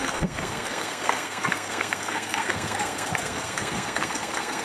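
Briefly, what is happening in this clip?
Footsteps of a large field of marathon runners on an asphalt road, a dense patter of many feet over street noise.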